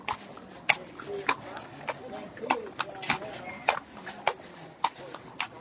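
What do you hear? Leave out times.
Horse's hooves clip-clopping at a walk on a hard street, a long run of sharp clicks, with voices in the background.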